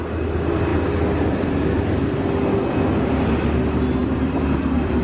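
A loud, steady engine drone with a low hum.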